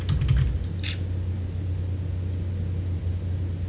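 A few quick computer keyboard keystrokes in the first second, over a low steady hum.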